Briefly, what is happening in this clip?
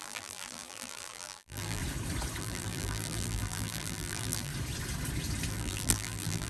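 Wood fire burning in the open mouth of a clay stove.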